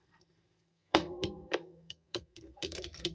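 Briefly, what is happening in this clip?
Small plastic toy kitchen utensils clicking and clattering as they are handled and set down on a tabletop, in a few bursts of quick light taps with short pauses between.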